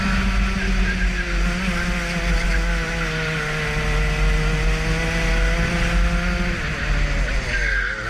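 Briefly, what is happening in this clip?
Racing kart engine at full throttle on track, its pitch climbing steadily along the straights and falling off sharply as it lifts and brakes for corners, several times over.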